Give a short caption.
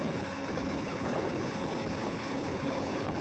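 Bobcat skid-steer loader's diesel engine running at a steady speed, working harder in rougher, louder stretches, with wind on the microphone.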